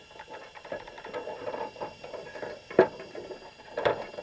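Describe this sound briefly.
Underwater sound from a camera in a waterproof housing inside a baited crab trap.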